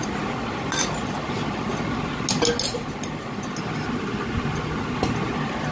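A few light clinks of metal on a stainless steel plate: one about a second in, a quick cluster of three near the middle, and one more near the end, over a steady low background noise.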